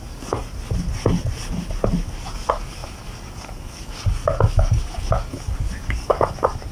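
Whiteboard eraser being wiped across a whiteboard: faint, irregular short squeaks and scuffs of the eraser on the board, with a small cluster of low knocks about four to five seconds in.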